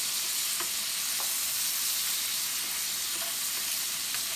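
Thin egg-and-flour-coated chicken cutlets shallow-frying in hot oil in a skillet: a steady, high sizzle. A few light clicks of metal tongs against the pan come as the cutlets are turned.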